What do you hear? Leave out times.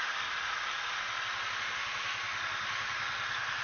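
Handheld electric rotary polisher with a foam pad running, buffing polishing compound onto a faded plastic headlight lens.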